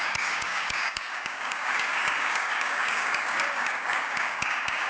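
Audience applauding, with one clapper's sharp, regular claps standing out at about three a second.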